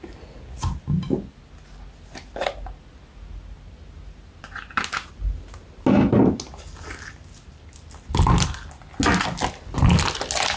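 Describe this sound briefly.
Thick wet slime being stirred with a silicone spatula, soft occasional squelches with quiet gaps.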